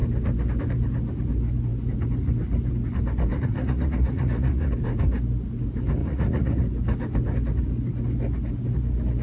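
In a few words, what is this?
pastel applicator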